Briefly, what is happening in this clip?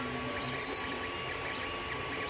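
Creality Ender 3 3D printer running a print: a steady whir of its cooling fans, with the motors sounding short, changing tones as the print head moves. There are a few brief high chirps.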